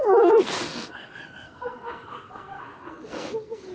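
A woman's muffled, wavering voice with her mouth full, then a sharp rush of breath out through her mouth about half a second in, followed by faint breathy snickering.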